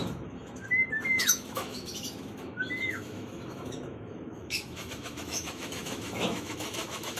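A person whistles short rising-and-falling calls twice to coax a returning racing pigeon into the loft trap. Pigeon wing flaps and a few sharp knocks on the wire loft sound between the whistles.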